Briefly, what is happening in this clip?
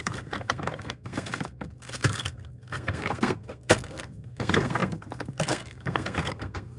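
Plastic packaging being unwrapped by hand: irregular crinkling and rustling of plastic wrap and sleeves.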